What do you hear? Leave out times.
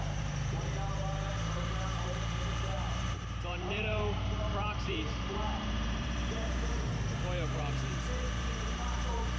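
Diesel truck engines at a drag-strip start line: a steady, loud diesel running close by while a box truck with a compound-turbo 4BT Cummins launches and pulls away down the track.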